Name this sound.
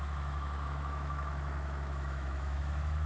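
car engine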